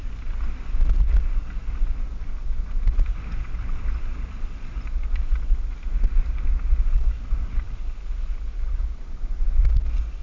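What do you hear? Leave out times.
Mountain bike riding fast down a dirt singletrack, recorded on a helmet camera: wind buffeting the microphone in a constant low rumble over the hiss of tyres on the trail, with two sharp clicks from the bike.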